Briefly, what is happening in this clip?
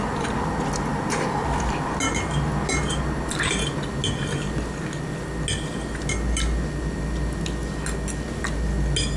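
Fork clinking and scraping on a plate while spaghetti and sausage are eaten, with chewing between.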